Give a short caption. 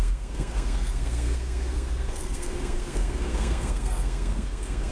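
Hino 500 truck's diesel engine running under way, heard from on board along with tyre and traffic noise. The low engine drone rises and falls in pitch several times.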